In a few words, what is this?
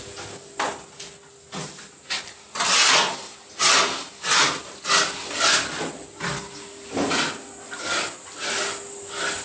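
knocks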